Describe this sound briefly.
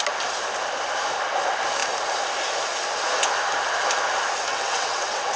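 A JR East E233/E231-series commuter electric train running at steady speed, heard from inside the leading car: a continuous rolling hum with scattered clicks from the rails.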